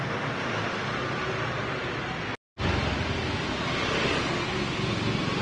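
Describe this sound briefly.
Street traffic noise: a steady wash of vehicle engines and tyres.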